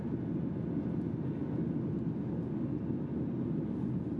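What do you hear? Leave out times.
Steady cabin noise of a Ryanair Boeing 737 in flight: the even rumble of its jet engines and the airflow over the fuselage, heard from a window seat over the wing.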